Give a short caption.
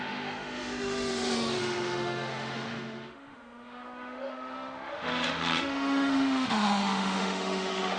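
McLaren 650S GT3 race car's 3.8-litre twin-turbo V8 running hard under acceleration.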